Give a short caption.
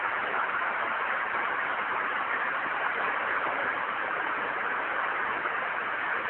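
Steady, even hiss of background recording noise, unchanging throughout, with no voice.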